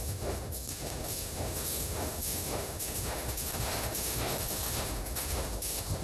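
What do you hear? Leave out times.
A horse trotting and cantering on soft indoor-arena footing: irregular, muffled hoofbeats.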